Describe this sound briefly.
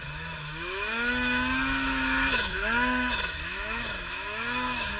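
Polaris snowmobile engine revving up and down over and over as the sled is ridden through deep snow, its pitch rising and falling with each burst of throttle.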